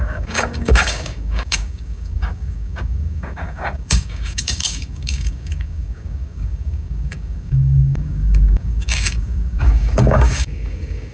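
Pen writing on a textbook page and on plastic sticky index tabs, with scattered clicks, taps and short scratches. A louder cluster of rustles comes near the end as the tabs are handled.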